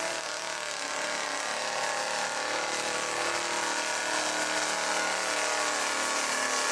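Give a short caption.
Chevrolet Silverado pickup's Duramax diesel engine held at high revs under full load as it drags a weight sled, with a steady pitch that wavers only slightly.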